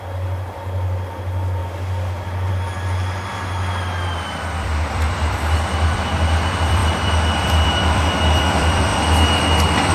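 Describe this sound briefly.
A train passing.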